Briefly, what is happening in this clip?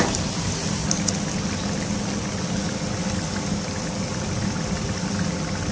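Spring rolls deep-frying in hot oil in a pan: a steady sizzle with small crackles.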